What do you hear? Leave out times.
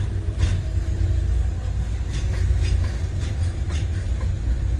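Container flat wagons of a freight train rolling slowly past.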